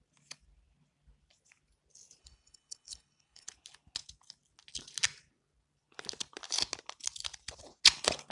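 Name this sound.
packing tape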